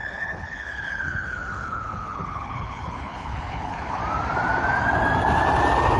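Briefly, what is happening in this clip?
Emergency vehicle sirens wailing in slow rising and falling sweeps over road traffic noise.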